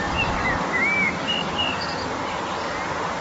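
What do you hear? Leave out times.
Outdoor evening ambience of birds.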